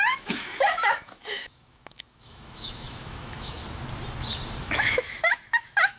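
Laughing voices in the first second and a half, then a steady rushing noise, then a girl laughing in quick short bursts near the end.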